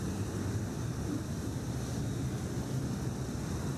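A vehicle's engine running steadily under loud, even rushing noise, with a low hum.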